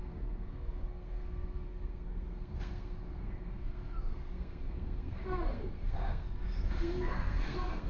Su'ao Township, Yilan County - Local Train
from Su'aoxin Station to Dongshan Station, Binaural recordings, Zoom H4n+ Soundman OKM II